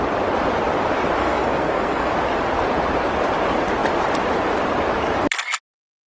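River water running steadily, an even rushing noise that cuts off abruptly a little over four and a half seconds in, followed by dead silence.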